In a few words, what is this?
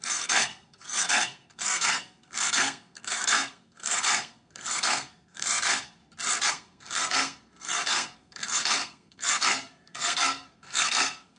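file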